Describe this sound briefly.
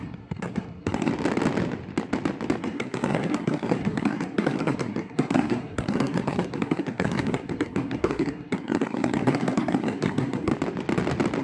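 Aerial fireworks going off in a dense, continuous barrage.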